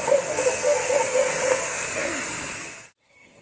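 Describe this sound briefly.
Howler monkeys calling in repeated wavering howls over the steady rush of a waterfall.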